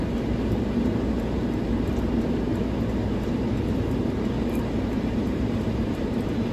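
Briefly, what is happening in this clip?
Steady drone of a car driving at highway speed, heard from inside the cabin: engine and tyre noise with an even low hum.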